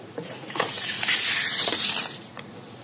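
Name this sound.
paper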